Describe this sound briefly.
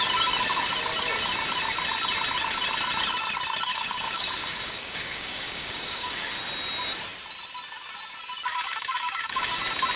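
Handheld electric router running steadily, heard faintly, as it cuts a 45-degree chamfer along the edge of a wooden table.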